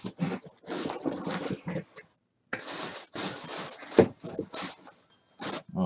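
Rustling and scraping of a cardboard box being set on a desk and rummaged in to pull out a packaged jersey: a run of short, rough rustles with gaps between them.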